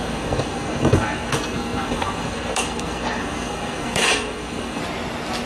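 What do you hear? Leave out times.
Light knocks and clicks of an electric panini press being closed by hand.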